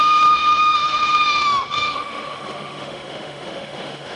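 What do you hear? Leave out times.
Steam locomotive whistle.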